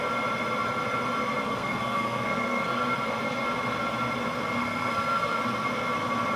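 Steady droning hum over a noisy hiss, with several held high and low tones that do not change.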